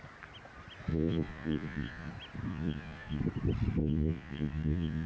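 Wind buffeting the microphone in irregular gusts, with birds calling over tidal flats: a short high peep repeated about three times a second, and fainter calls behind it.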